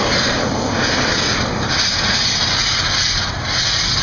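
Handheld dry chemical fire extinguisher discharging in a loud steady hiss, broken by a few brief gaps, over the low rumble of a large open fire.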